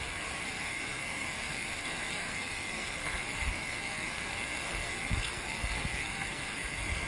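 Steady rush of a river running over rapids, with a few low thumps of wind buffeting the microphone in the second half.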